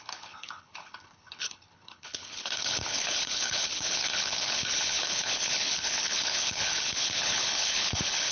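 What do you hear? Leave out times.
Fresh curry leaves dropped into hot oil in a clay pot.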